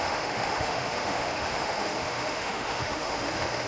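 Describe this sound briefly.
Powerful countertop blender switching on and running steadily, puréeing cooked fresh corn kernels with cream into a thick purée.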